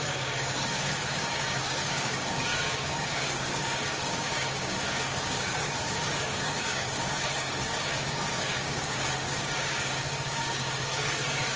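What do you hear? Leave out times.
Automatic band-saw cutting machine for toilet paper rolls running steadily: a continuous low motor hum and a high whine, with the hiss and faint regular clatter of the saw and roll feed.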